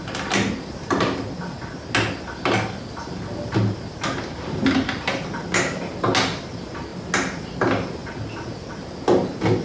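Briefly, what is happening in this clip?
Push buttons on the control panel of a Whirlpool AWS 71200 washing machine pressed one after another.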